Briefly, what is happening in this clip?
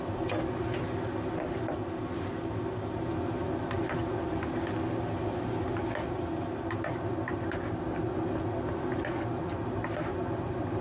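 A metal fork clicks and scrapes against a plastic mixing bowl as chicken wings are tossed in barbecue sauce.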